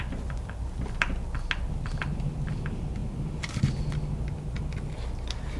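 Scattered light clicks and taps of small plastic parts being handled as a paintball pistol magazine is worked on, with a sharper click right at the start, over a faint steady hum.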